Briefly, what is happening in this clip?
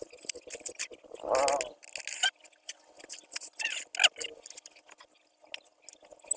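Scattered clicks, taps and plastic rustles of small goods and packets being handled at a store counter, with a couple of brief vocal sounds.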